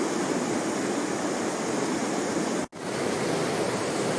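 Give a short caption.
River water rushing over a low stepped weir and through boulder rapids: a steady, full rushing noise.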